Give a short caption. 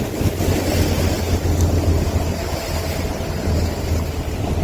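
A boat's engine running with a steady low hum, under wind buffeting the microphone and water washing along the hull.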